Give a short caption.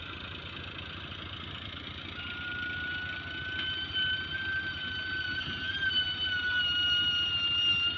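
Tractor engines labouring under a heavy load while pulling a loaded sugarcane trailer.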